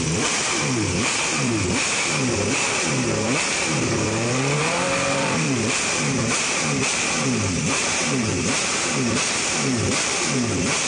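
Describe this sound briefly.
Aurora Hellfire OZ26's 2575 cc liquid-cooled DOHC V8 running on a stationary motorcycle.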